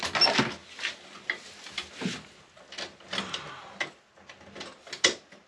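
Hand-tool handling noise at an electrical wall box: irregular clicks, knocks and short scraping rustles as pliers and wires are worked.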